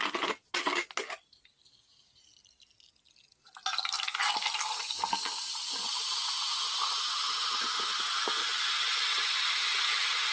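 A sharp click and a few short bursts of hiss, then a gap; then soda is poured, splashing briefly before settling into a steady fizz of carbonation bubbles that grows slightly louder.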